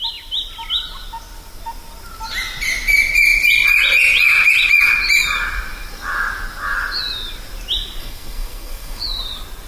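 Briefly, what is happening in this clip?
Several birds calling and singing: a mix of chirps, short whistled notes and quick trills.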